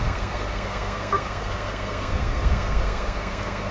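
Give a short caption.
Steady low electrical hum, with a few soft low thuds from a hand pressing and kneading a stiff ball of wheat-flour dough in a glass dish.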